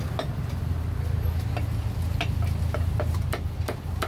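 Cleaver chopping roast duck on a thick wooden chopping block: about nine sharp knocks, coming faster in the second half, over a steady low hum.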